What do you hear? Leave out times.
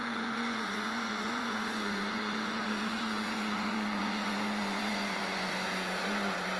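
International pro stock pulling tractor's turbocharged diesel engine running flat out while it drags the weight sled, its pitch holding high and wavering slightly.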